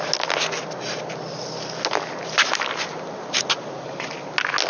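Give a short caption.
Hockey stick blade clacking on a puck and a plastic shooting pad in quick, irregular taps while stickhandling, in short bursts with pauses between, a few taps sharper than the rest.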